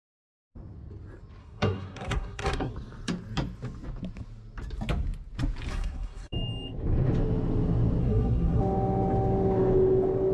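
A run of knocks and clatters, a brief high beep, then a self-propelled windrower's engine running steadily from about seven seconds in, with a whine joining about two seconds later.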